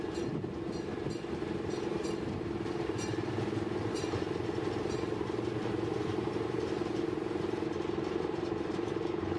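Small amusement-park train's motor running with a steady, even hum, with faint light clicks through the first half.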